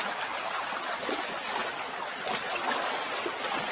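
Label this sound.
water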